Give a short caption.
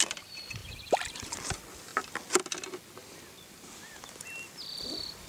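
Pond water splashing and sloshing in several short bursts.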